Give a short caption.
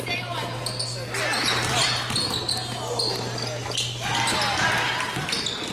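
Basketball bouncing on a hardwood gym floor as a player dribbles, with voices in the hall.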